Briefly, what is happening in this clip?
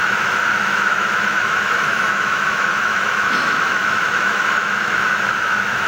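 Lohia LSL620 circular loom running at a constant speed while weaving raffia tape fabric. It makes a continuous mechanical whir with a steady high-pitched whine.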